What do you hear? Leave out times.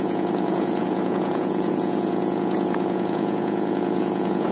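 Fishing trawler's engine running steadily while the boat is underway.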